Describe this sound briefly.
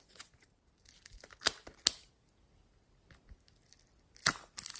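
Glossy slime being squished and stretched by hand, giving irregular sticky clicks and crackles in clusters, with a few short pauses.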